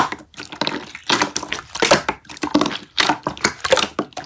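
Hands squeezing and stretching a glossy slime: a quick, irregular run of wet squishes and small pops as air pockets burst.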